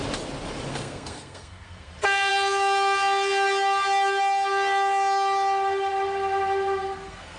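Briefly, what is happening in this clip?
Romanian diesel locomotive horns sounding: many short blasts in quick succession at changing pitches.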